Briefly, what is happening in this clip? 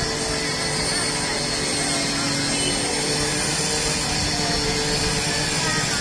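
Steady mixed din of a street procession: voices with long, drawn-out held tones running over them.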